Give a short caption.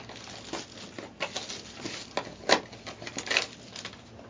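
Trading card packs in crinkly foil wrappers being handled and set down on a table: light, intermittent crinkling and rustling with scattered small clicks.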